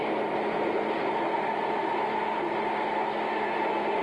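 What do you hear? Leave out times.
Sawmill machinery at the double-arbor bull edger running steadily: a continuous loud mechanical din with a steady hum through it.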